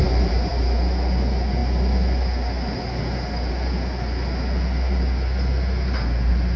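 Engine of a compact machine (skid steer or compact tractor) running steadily as it drives away up a gravel driveway, a low rumble that drops a little about half a second in.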